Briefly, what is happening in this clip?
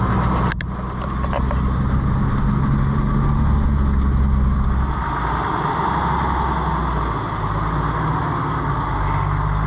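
Toyota LandCruiser 80 Series four-wheel drive running steadily as it drives over a rough dirt track, its engine note shifting with the throttle.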